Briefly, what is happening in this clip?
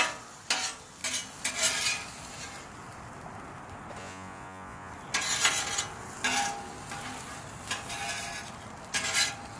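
Metal griddle spatula scraping and clattering on the steel top of a Blackstone griddle in short, irregular strokes, over a faint steady sizzle from the still-hot griddle.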